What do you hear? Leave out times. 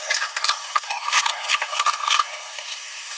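Irregular clatter of flat-pack furniture assembly: metal screws and fittings clinking and wooden panels being knocked and handled, in scattered sharp clicks and knocks that come thicker in a few spells.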